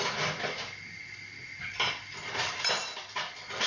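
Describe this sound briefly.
Kitchen clatter: a run of clinks and knocks from utensils and containers being handled.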